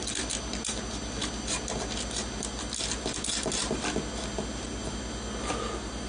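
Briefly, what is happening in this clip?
Small metal clicks and taps of nuts and washers being handled and fitted onto bolts by hand.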